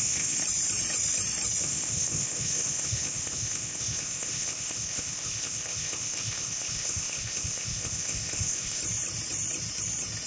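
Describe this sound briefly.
Heavy-duty automatic climbing-rope sewing machine: a few clicks and knocks as the rope is laid in and clamped.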